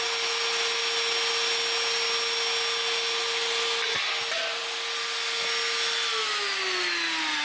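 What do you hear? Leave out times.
Electric die grinder with an abrasive drum grinding steel, enlarging a laser-cut hole in a steel plate. There are a few short bursts of grinding with brief breaks.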